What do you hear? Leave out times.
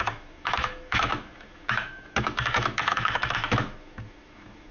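Typing on a computer keyboard.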